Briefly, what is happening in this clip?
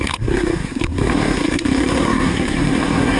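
Dirt bike engine running under way, heard from a helmet-mounted camera, its pitch rising and falling as the throttle opens and closes.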